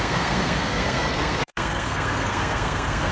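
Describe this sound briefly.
Diesel-electric locomotive engine of a Pacific National NR class (GE V16 diesel) running steadily with a low rumble.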